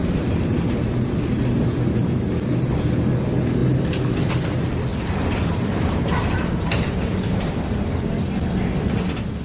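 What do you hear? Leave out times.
Heritage electric tram running on its track, a steady low rumble of wheels on the rails with scattered sharp clicks and knocks.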